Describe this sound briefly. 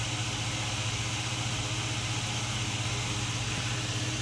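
A steady low mechanical hum, unchanging throughout, with a few faint clicks.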